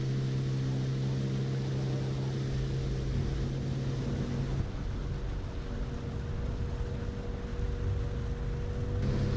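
Small boat's outboard motor running under way, a steady drone over the rush of water along the hull. About halfway through, the even engine tone gives way to a rougher low rumble for a few seconds, then the steady drone returns.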